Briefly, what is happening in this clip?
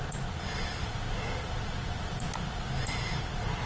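Computer mouse clicking: a handful of light, separate clicks spaced irregularly, over a faint low hum.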